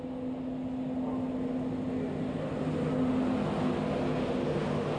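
Class 91 electric locomotive arriving at the platform and passing close by: a steady electric hum with several held tones over the rumble of the train, growing louder as it nears.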